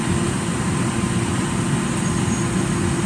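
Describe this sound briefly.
Steady rumble and hum of a forced-air heating and cooling system running, blowing through a ceiling vent.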